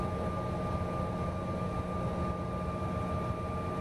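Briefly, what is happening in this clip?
Cabin sound of a CRJ-700's rear-mounted GE CF34 turbofan engines running at low power: a steady whine over a low rumble.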